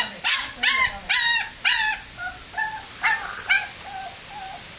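German Shepherd puppy yipping and whimpering in a quick series of short, high-pitched calls, about two a second, loud for the first couple of seconds and then softer.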